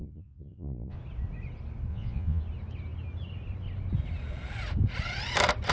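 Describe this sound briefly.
Outdoor ambience with birds chirping over a low rumble, broken by three short, loud whirring bursts of work noise while a chainsaw-mill guide board is set up on a log. The last stretch is quieter, with a faint steady hum.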